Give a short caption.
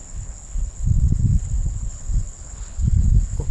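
Steady high-pitched insect chorus humming without a break.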